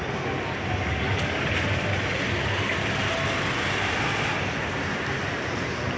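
City bus diesel engine running close by, a steady low rumble mixed with street noise.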